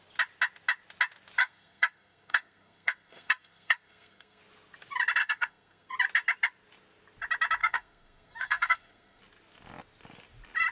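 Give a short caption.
Turkey calling.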